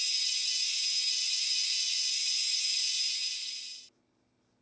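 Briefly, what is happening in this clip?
Milling machine spindle driving a shop-made skiving cutter through an acetal ring blank, cutting internal helical gear teeth.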